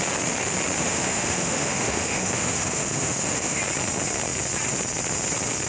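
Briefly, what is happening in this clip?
Dhuska batter fritters deep-frying in very hot oil in a kadhai.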